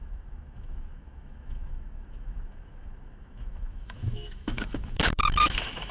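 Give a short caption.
Steady road rumble of a moving car.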